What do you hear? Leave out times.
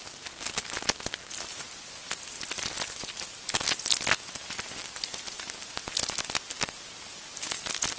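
Rough stones being set and shifted in a bed of sand: scattered gritty scrapes and short clicks of rock against rock, coming in irregular bursts.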